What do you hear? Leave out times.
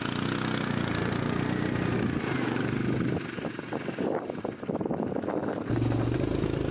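ATV engine with a front snow plow blade, running steadily with its pitch shifting up and down as it revs while moving snow.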